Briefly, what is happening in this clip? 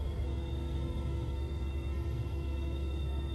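Aircraft cabin noise in flight: a loud, steady engine drone with a deep low hum and several steady whining tones above it, unchanging throughout.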